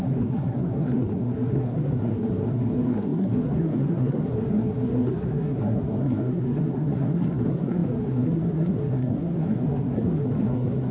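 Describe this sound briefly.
Steady rumble of an Airbus A330-300's engines and rushing air heard inside the passenger cabin at a window seat as the airliner climbs out through the clouds.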